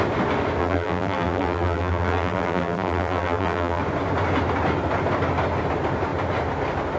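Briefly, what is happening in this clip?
Freight cars rolling over a wooden trestle.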